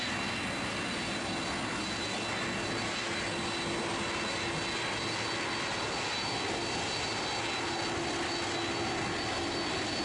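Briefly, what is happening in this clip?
Jet airliner engines running.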